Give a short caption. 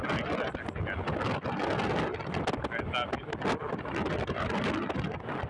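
Wind buffeting the microphone of a moving motorcycle, with the engine running underneath.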